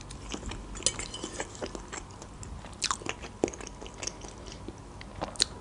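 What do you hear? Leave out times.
Close-miked chewing and wet mouth sounds of a person eating a soft fried egg, with scattered sharp clicks and smacks.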